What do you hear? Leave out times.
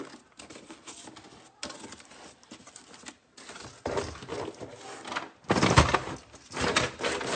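Cardboard box being handled and opened.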